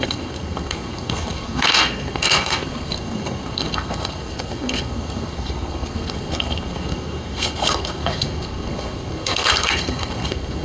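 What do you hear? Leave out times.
Plastic crinkling and rustling as a photo card and a plastic photocard holder keyring are handled.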